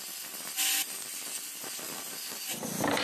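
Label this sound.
angle grinder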